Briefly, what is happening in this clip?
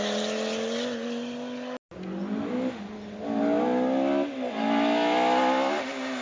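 Classic rally cars, Ford Escort Mk2s and an Audi Quattro among them, accelerating hard past one after another. Each engine note climbs as it revs up and drops back at the gear changes. The sound cuts abruptly from one car to the next several times.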